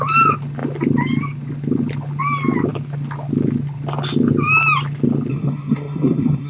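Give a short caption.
Young kittens nursing on their mother cat, heard quietly: soft purring pulses and small suckling clicks, with about four short high mews.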